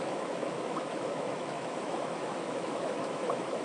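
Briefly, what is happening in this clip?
Shallow, fast-flowing stream running over stones, a steady, even water sound.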